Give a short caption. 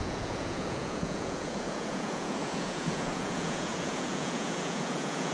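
Steady rush of wind noise on the microphone of a mountain bike's action camera while riding down a trail.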